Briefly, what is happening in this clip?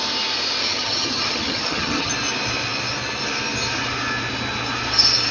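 Table saw ripping a 2x4 lengthwise.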